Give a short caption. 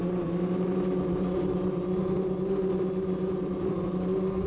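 Multirotor drone's motors and propellers humming steadily in flight, heard close up from a camera mounted on the aircraft.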